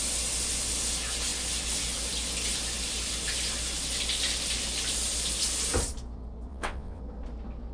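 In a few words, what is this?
faucet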